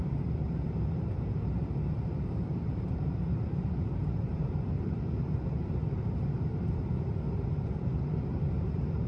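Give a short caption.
Jet airliner cabin noise from a window seat over the wing: a steady, loud low rumble of the engines and airflow during the descent toward landing.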